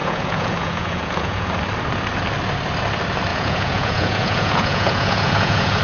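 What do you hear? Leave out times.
Cummins 6.7-litre straight-six turbo-diesel of a Ram 4500 heavy-duty truck running steadily at low speed while towing a gooseneck livestock trailer. It grows slightly louder as it draws near.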